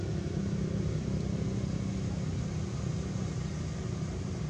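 A steady low mechanical drone, like a motor or engine running, that holds an even level throughout.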